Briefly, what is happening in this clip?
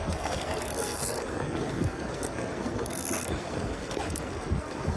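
Wind rumbling on the microphone over choppy lake water lapping, with a few brief hisses of splashing.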